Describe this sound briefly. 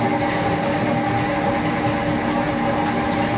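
Steady hum of bakery machinery with several even tones, and a few faint clicks of metal baking trays being handled.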